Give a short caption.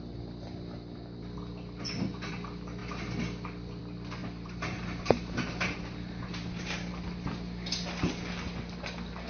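Puppies eating dry kibble from a metal tray and bowls: scattered small crunches and clicks of kibble against metal, with a few louder knocks, over a steady low hum.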